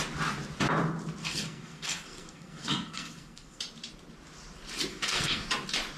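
Footsteps scuffing and crunching on grit and debris over a concrete floor: irregular crunches and scrapes, with a quieter spell in the middle.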